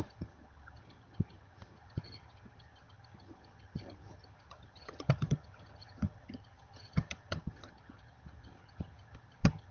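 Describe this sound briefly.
Scattered, irregular clicks and light knocks from handling a computer's mouse and keyboard.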